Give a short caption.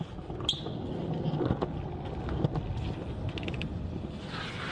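BMX bike being ridden on concrete: tyres rolling, getting louder, with sharp clicks and knocks from the bike.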